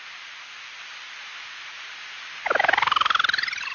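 A faint hiss, then about three seconds in a high warbling squeal that rises steadily in pitch for about a second.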